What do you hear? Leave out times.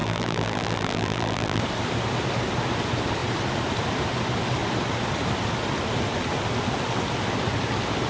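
Rocky mountain stream rushing over boulders and small cascades: a steady, unbroken wash of water noise.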